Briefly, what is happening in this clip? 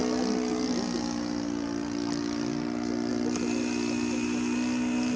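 Radio-controlled model P-51 Mustang flying past, its engine and propeller giving a steady drone that slowly fades.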